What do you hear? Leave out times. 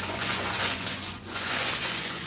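Aluminium foil crinkling and crackling as it is folded and crimped shut by hand into a packet, in a rapid irregular run of small crackles.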